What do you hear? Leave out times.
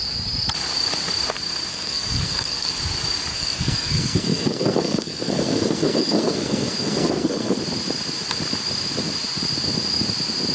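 Insects trilling steadily on one high pitch, unbroken throughout.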